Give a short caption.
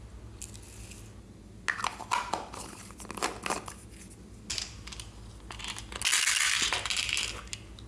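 Hard plastic novelty makeup cases being handled and opened by hand.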